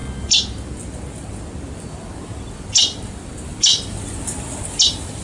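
Hepatic tanager giving five short, sharp, high chip calls, spaced unevenly: two close together at the start, then three more a second or so apart.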